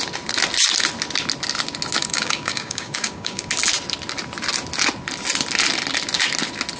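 Foil wrapper of a Pokémon Plasma Blast booster pack crinkling as hands work to tear it open: a rapid, irregular run of crackles.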